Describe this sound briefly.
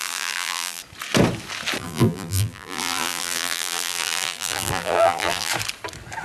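Handling noises: a plastic bag rustling and a crisp packet crinkling, with scattered clicks and knocks.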